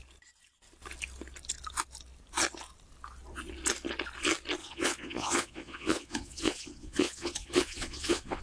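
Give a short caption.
Eating black-bean sauce noodles.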